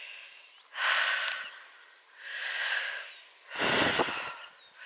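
A person breathing hard while climbing a stone stile: a run of loud, separate breaths about a second apart. The breath about four seconds in has a low rumble with it.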